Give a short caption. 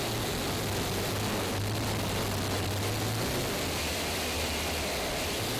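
Small cheap quadcopter drone's motors and propellers buzzing loudly, heard through the drone's own onboard camera microphone.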